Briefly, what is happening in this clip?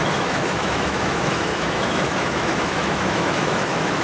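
Heavy rain pouring down steadily in a thunderstorm, a constant even hiss.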